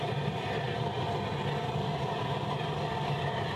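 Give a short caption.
Waste oil burner running at full air into a 205-litre steel drum furnace: a loud, steady noise of flame and blown air, with a constant low hum, that holds even throughout.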